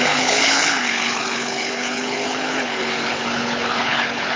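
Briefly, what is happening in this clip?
Drag-race cars accelerating hard down the strip.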